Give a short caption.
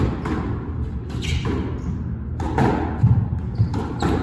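Squash rally.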